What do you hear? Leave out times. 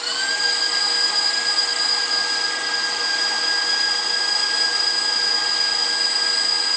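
Electric mixer beating a cream cheese filling.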